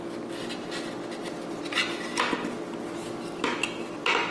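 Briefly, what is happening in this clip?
Metal and plastic parts of a DF83 flat-burr espresso grinder being handled and fitted back together during reassembly: small clicks and taps.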